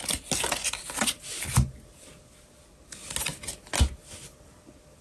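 Trading cards being handled and flipped: a quick run of light clicks and rustles as cards slide off the stack, then a few more taps and one sharper tap about four seconds in.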